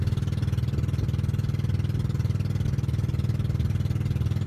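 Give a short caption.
Small fishing boat's engine running loudly and steadily at an even speed.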